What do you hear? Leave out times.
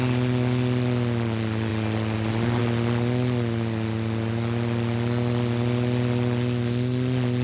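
Drone's motors and propellers humming steadily, heard from on board.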